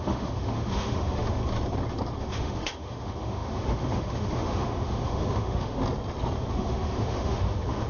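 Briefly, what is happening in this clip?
Footplate noise of a narrow-gauge steam locomotive on the move: a steady, loud rumble and rattle from the engine and its wheels on the track.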